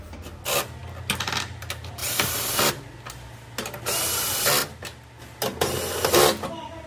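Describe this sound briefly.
Clanks and knocks of the hybrid battery's sheet-metal case parts being handled and fitted.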